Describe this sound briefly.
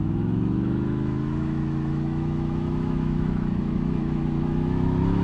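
Honda VFR800's V4 engine pulling under acceleration.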